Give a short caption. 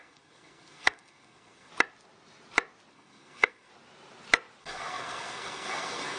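Kitchen knife slicing pisang raja bananas on a wooden chopping board.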